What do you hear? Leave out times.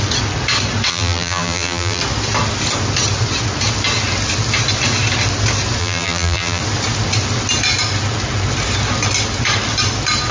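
Two metal spatulas scraping and clicking irregularly on a steel teppanyaki griddle as garlic fried rice is chopped and turned, over a steady sizzle of the rice frying.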